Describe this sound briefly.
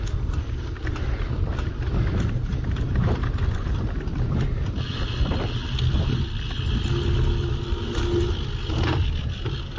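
Single-speed cyclocross bike ridden hard over rough race ground, rattling and clicking, with wind rumbling steadily on the action camera's microphone.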